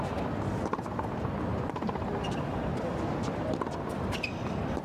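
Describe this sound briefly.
Tennis rally on a hard court.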